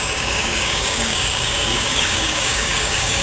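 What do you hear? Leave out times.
Small battery-powered Flawless facial hair remover running with a steady whir as it is held against the skin.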